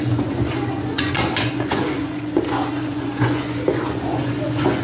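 A spatula scraping and knocking against an aluminium pot while stir-frying chopped vegetables and chicken, with a few sharper clinks about one and a half seconds in. A steady low hum runs underneath.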